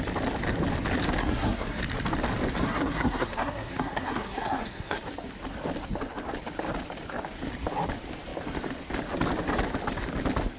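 Mountain bike rolling down a rocky dirt trail: wind buffeting the handlebar-mounted camera microphone over the tyres crunching on dirt and rock, with frequent knocks and rattles from the bike as it rides over rocks.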